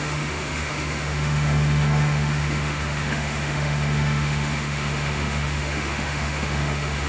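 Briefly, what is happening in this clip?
A machine running.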